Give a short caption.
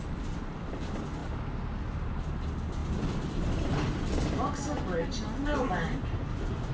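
Cabin noise of a double-decker bus under way: a steady low engine and road rumble, easing slightly a couple of times as it slows.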